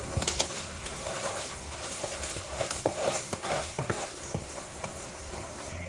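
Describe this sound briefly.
Chicken stock bubbling at a boil in a pan as soaked rice is tipped in and settles into it, a steady crackle of small pops and splutters.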